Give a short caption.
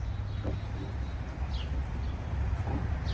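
Small wet clicks and squelches as garlic cloves are pressed by hand into slits in a roasted, twine-tied beef leg, over a low outdoor rumble with faint bird chirps now and then.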